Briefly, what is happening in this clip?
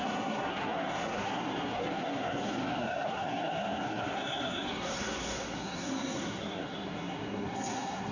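Bombardier T1 subway train running along an underground station platform, wheel and traction-motor noise with steady whining tones, growing slightly louder.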